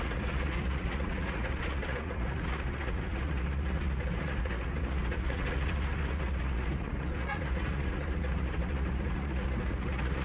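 Steady engine and road rumble heard from inside the cabin of a moving road vehicle.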